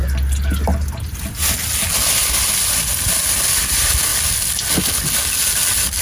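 Thin plastic bag stuffed with paper towels crinkling as it is handled, a run of small crackles and rustles.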